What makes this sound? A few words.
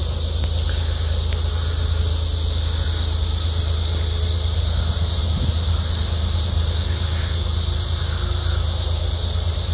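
freight train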